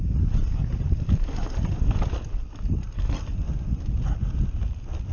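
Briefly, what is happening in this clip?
Mountain bike descending a bumpy grassy trail: wind rumbling on the camera microphone, with irregular knocks and rattles from the bike as it rolls over the bumps.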